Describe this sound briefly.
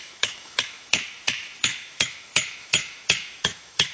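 A carved wooden tent stake being hammered into the ground.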